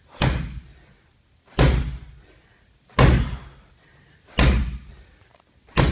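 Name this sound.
medicine ball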